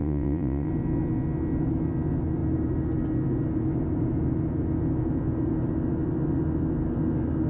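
Cabin noise of a Boeing 737 in flight shortly after take-off, heard from inside the cabin: the jet engines and airflow make a steady, unbroken rumble with a constant low hum running through it.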